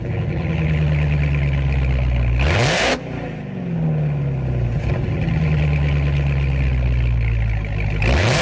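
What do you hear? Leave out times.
Dodge Challenger SRT Hellcat's supercharged 6.2 L HEMI V8, its exhaust fitted with Dynomax 24250 in place of the stock mid mufflers, idling loudly.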